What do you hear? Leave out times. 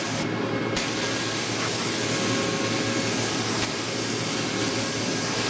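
Gravity-feed spray gun spraying clear coat onto a car panel: a steady hiss of compressed air and atomised paint.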